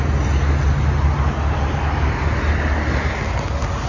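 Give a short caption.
Steady low vehicle rumble with an even outdoor hiss, no distinct events.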